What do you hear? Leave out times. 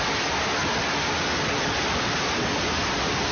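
Loud, steady hiss of static-like noise.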